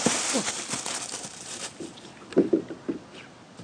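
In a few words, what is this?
leaves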